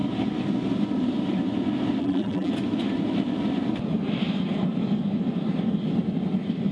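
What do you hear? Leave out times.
Waste-oil drip burner with blown air firing a 60-litre drum furnace: a steady, loud rushing rumble of forced air and burning oil, unchanging throughout.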